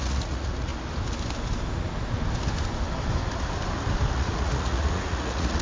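Wind rumbling on the microphone of a camera carried on a moving bicycle, a steady low buffeting with no clear tones.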